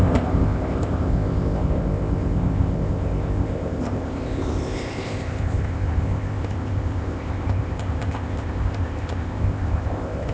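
A vehicle's engine running steadily while travelling along a road, with a deep low rumble.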